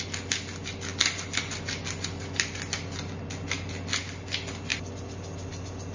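Hand-twisted pepper grinder grinding peppercorns: a quick run of dry clicks, several a second, that stops about four and a half seconds in.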